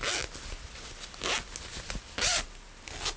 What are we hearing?
Sound effects > Human sounds and actions
This is me undoing the long zip of a dress. I recorded it with my Pixel 9 phone using the voice recorder app. I struggle to find a realistic zip sound for a dress so I made one.